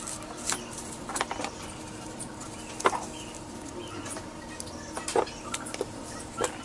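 A small knife cutting into a red apple, paring off the skin and digging into the top: faint crisp cuts and scrapes at irregular intervals, the sharpest a little over two and a half seconds in.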